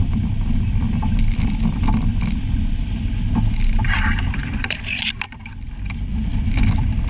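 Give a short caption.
Side-by-side UTV engine running steadily on a rough dirt trail, with scattered knocks and rattles from the chassis and the ground.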